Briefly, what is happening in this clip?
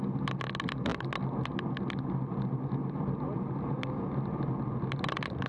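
Wind rushing over an action camera's microphone and road-bike tyre noise while riding at about 30 km/h, with scattered sharp clicks and knocks from the bike and camera mount over the road surface.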